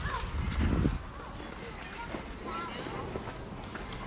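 Children's voices calling in the distance, with low thuds of footsteps in snow that are loudest about a second in.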